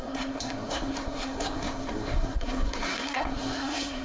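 A kitchen knife chopping salad leaves and radish on a cutting board: a quick, irregular run of sharp knife strikes on the board.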